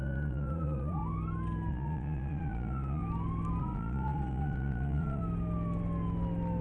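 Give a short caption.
Emergency-vehicle siren wailing in repeated sweeps, each rising quickly and falling slowly, with two sweeps overlapping out of step, heard from inside the responding vehicle.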